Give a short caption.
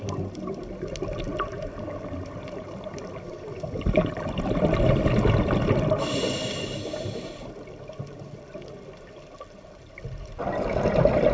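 A scuba diver's exhalations through the regulator underwater.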